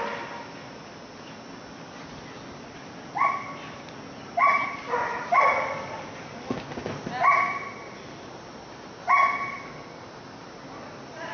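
A dog barking in single barks, about seven of them at irregular intervals.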